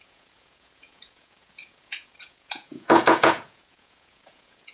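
Small clicks of a tiny screwdriver and a wristwatch being handled while the screws are taken out of the watch's stainless steel back. About three seconds in come three quick, louder knocks close together.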